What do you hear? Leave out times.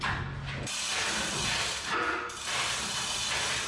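Mechanical ratcheting.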